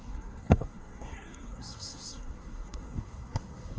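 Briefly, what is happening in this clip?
Stray cats meowing.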